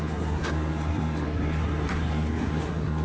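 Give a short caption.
Steady city traffic rumble.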